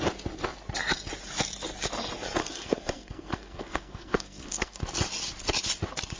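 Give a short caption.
Thin balloon ice being bitten and crunched close to the microphone: a dense, continuous run of sharp cracks and crackles as pieces snap off and are chewed, with scraping of frosty ice inside the ice shell in between.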